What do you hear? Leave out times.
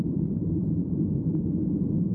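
Steady, loud cabin noise inside a Boeing 737-800 climbing after takeoff: the CFM56 engines at climb power blending with the rush of air past the fuselage, a deep even drone without changes.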